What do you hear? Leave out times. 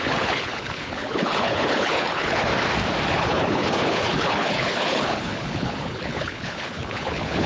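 Sea water rushing and splashing along the hull of a sailing yacht under way, coming in uneven surges.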